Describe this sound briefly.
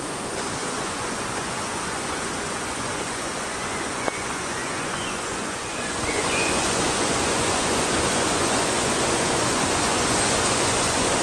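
Rain-swollen, muddy stream flowing fast.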